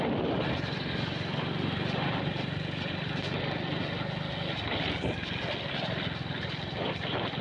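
Small motorcycle engine running at a steady riding speed, with wind rushing over the microphone.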